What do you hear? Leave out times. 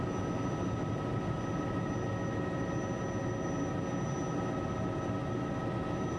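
Helicopter cabin noise in flight: a loud, steady drone of engine and rotor with several high, steady whining tones over it.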